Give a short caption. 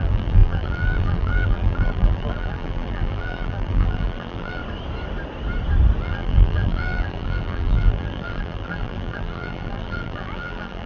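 Canada goose at the nest giving a few short, soft honks.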